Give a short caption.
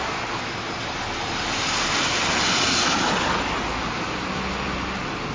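Double-decker buses pulling away and passing on a wet road: engines running under a steady hiss of tyres and traffic.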